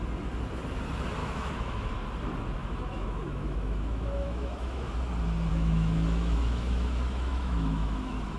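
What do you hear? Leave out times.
Steady low outdoor engine rumble, a mix of distant jet aircraft and road traffic.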